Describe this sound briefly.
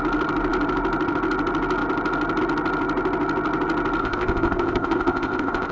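Small 125cc trail motorcycle engine idling steadily at a constant pitch.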